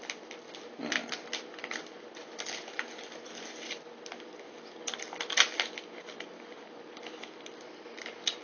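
Plastic wrapper of a meat snack stick crinkling and crackling in the hands as it is opened, in scattered bursts with a louder cluster about four and a half to five and a half seconds in.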